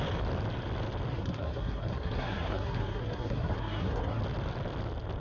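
Race car engine running hard, heard from inside the car: loud, steady engine noise heavy in the low rumble.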